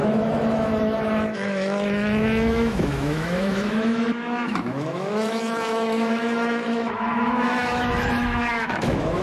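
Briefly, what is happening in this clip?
Tyres squealing on tarmac for a long stretch.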